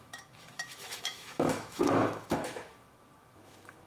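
Metal clanks and knocks from a solid cast-iron hotplate burner being handled: a few light clicks, then three louder knocks in quick succession around the middle.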